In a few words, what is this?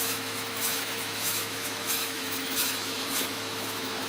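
scythe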